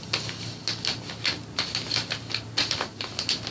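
Small plastic building bricks clicking and clattering against each other as they are picked through and handled in a pile: irregular sharp clicks, several a second.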